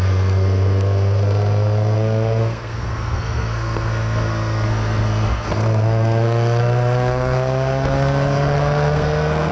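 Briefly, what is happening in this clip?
Porsche 944 NA's four-cylinder engine heard right at the tailpipe of its 3-inch custom exhaust with twin Simons mufflers, driven on the road.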